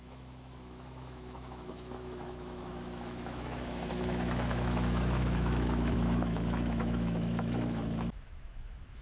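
Helicopter growing steadily louder as it approaches, its engine and rotor sound cutting off suddenly about a second before the end.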